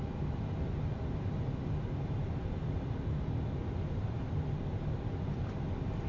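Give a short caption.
Airliner cockpit noise in flight on approach with flaps set: a steady deep rumble of airflow and engines with a fainter hiss above, unchanging throughout.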